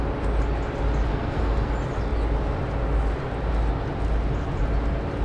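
Steady low rumble and machinery hum with several steady tones, from a large cruise ship moving past close by.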